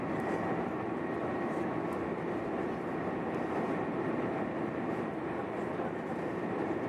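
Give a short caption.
Cabin noise of an Airbus A320 climbing out after takeoff: the jet engines at climb power and the rushing airflow make a steady, loud rush with a few steady humming tones running through it.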